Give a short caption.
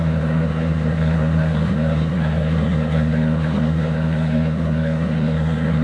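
McLaren P1 GTR's twin-turbo V8 starting up.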